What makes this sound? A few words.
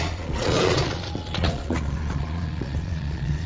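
engine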